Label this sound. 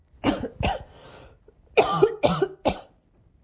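cough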